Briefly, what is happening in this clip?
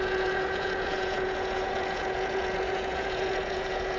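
Electric motor and gear drivetrain of a 1/10-scale Boom Racing BRX02 RC crawler whining steadily under throttle.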